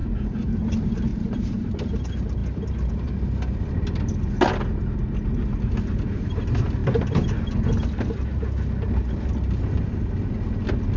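Off-road vehicle's engine running steadily as it drives over a rough dirt track, heard from inside the cab, with frequent small rattles and knocks from the body and suspension. One sharp knock about four and a half seconds in.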